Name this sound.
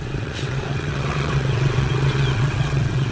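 motor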